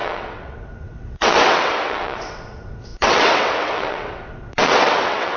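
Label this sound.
handgun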